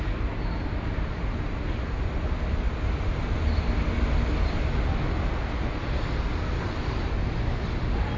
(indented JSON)
{
  "title": "JiangNing Park, Taipei City - Morning in the park",
  "date": "2014-02-27 07:31:00",
  "description": "Morning in the park, Traffic Sound, Environmental sounds, Birdsong\nBinaural recordings",
  "latitude": "25.06",
  "longitude": "121.54",
  "timezone": "Asia/Taipei"
}